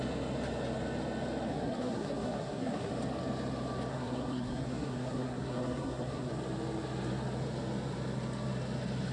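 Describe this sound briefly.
Kubota DC-70 combine harvester's diesel engine running steadily with a constant low hum as the crawler-tracked machine is driven along.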